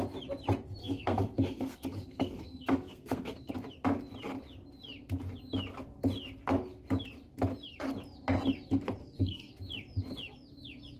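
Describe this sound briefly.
A stone pestle (ulekan) grinds and pounds chilli sambal in a terracotta mortar (cobek). It makes rapid, irregular knocks and scrapes, with short high falling chirps throughout.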